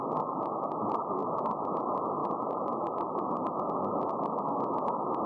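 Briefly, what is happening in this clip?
Shortwave receiver's audio on 6180 kHz: a loud, steady hiss of band noise cut off above about 1 kHz by the receiver's narrow filter, with a rapid, irregular stream of sharp clicks from static or interference. No clear station signal stands out of the noise.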